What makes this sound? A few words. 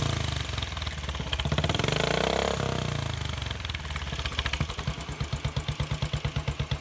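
motorcycle engine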